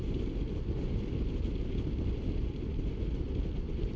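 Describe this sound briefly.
Wind buffeting the microphone of a camera on a bike moving at road-cycling speed: a loud, steady low rumble.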